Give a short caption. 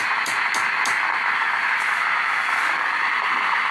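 Lafayette LMS-40 CB radio receiving in upper sideband: a steady band of static and garbled signal from its speaker, with runs of sharp clicks as the channel selector is stepped from channel to channel.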